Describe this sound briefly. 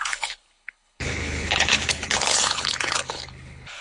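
A car tyre rolling over and crushing small packaged and jelly-like items.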